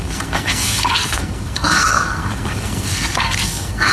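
Pages of a photo book being turned by hand: two soft paper swishes, about two seconds in and near the end, with a few light handling clicks before them.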